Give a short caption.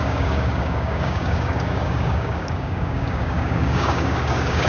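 Steady low engine rumble of a vessel on the water, mixed with wind and water noise.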